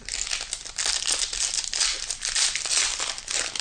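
Foil wrapper of a Panini Prestige football card pack crinkling and tearing as it is ripped open by hand: a dense run of crackles, louder about two and three seconds in.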